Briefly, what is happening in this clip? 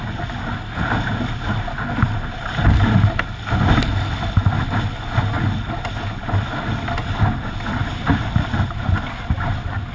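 Wind buffeting the microphone, with water rushing and splashing along the hull of a small sailboat moving fast, and irregular low thumps as the hull slaps through the waves.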